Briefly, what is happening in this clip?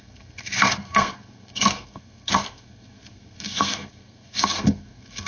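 Chef's knife slicing bell pepper and onion on a wooden cutting board.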